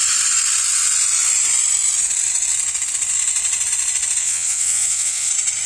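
Black Flag aerosol insecticide can spraying in one long continuous burst: a steady, loud hiss that eases slightly toward the end.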